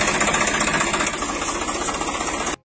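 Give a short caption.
An engine running steadily with a fast, even chugging.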